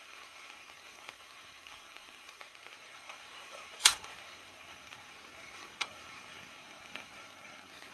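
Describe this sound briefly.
Rain falling on a dome tent's fabric.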